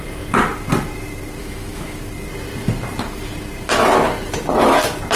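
Two light knocks, then about four seconds in a short stretch of scraping and rattling as a plastic cutting board is tipped against a stainless steel pot and minced garlic is pushed off it into the pot.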